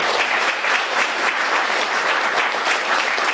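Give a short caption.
Audience applauding, a steady wash of many hands clapping that starts suddenly.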